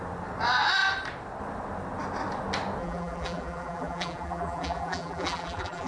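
Blue-and-gold macaw giving a single loud call, under a second long, about half a second in. Scattered light ticks and splashes follow as the macaws dip into plastic tubs of water to bathe.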